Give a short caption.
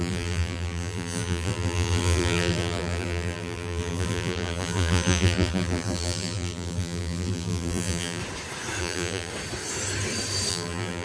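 Coal train's hopper cars rolling past at close range.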